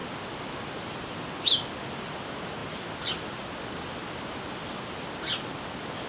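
A small garden bird giving three short, high chirps that fall in pitch, spaced a second and a half to two seconds apart, the first the loudest, over a steady hiss.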